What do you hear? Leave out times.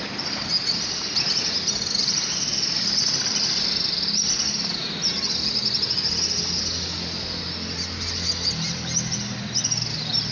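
A steady chorus of insects buzzing in a high, wavering band, over the rush of flowing river water.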